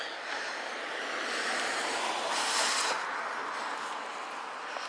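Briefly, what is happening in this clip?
A car passing along the street.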